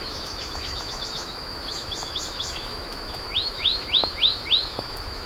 early morning, In the bush, Various bird calls, Insect noise, Stream sound